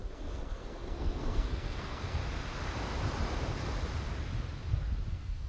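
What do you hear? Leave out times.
Ocean surf breaking on a sandy beach: a wave crashes and washes up the shore.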